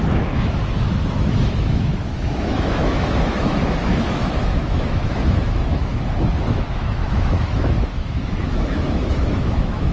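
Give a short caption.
Ocean surf breaking and washing up the beach, a continuous rushing that swells and eases with the waves, with wind rumbling on the microphone.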